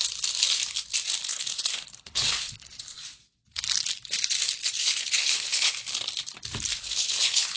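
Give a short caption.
Foil wrappers of baseball card packs crinkling and tearing as they are handled and opened, a dense, irregular crackle with a few soft knocks against the table.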